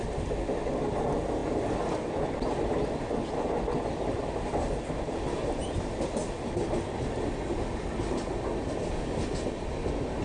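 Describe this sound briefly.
Steady rumble of a moving express train heard from inside an air-conditioned passenger coach, with a few faint clicks now and then.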